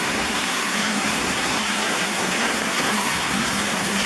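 Shallow rocky stream running steadily, a continuous babble of water over stones.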